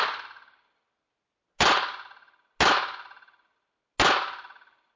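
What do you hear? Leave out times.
Pistol shots from a compensated STI open-class race pistol.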